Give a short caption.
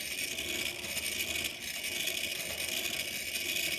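Hand-cranked wooden automaton running: its crank, shaft and cam mechanism clicking and rattling continuously as it is turned, driving the carved figure's fly swatter.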